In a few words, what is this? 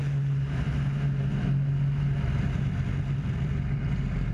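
aircraft engine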